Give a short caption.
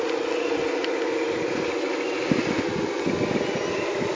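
Radio-controlled model Nashorn tank destroyer driving in stop-and-go spells.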